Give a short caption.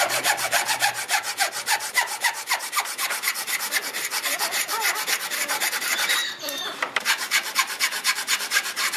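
A hand tool scraping across wood in rapid, repeated strokes, with a few short breaks between runs of strokes.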